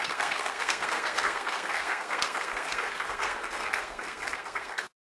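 Audience applauding steadily, the sound cut off abruptly about five seconds in.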